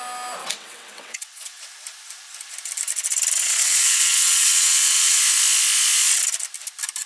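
Multi-needle embroidery machine sewing a placement outline. It starts with a burst of clicking and whirring, ticks quietly for a couple of seconds, then runs steadily at speed for about three seconds before winding down near the end.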